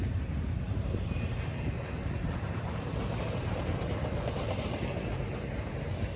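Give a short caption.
Double-stack intermodal freight cars rolling past close by: a steady, loud rumble of steel wheels on the rails.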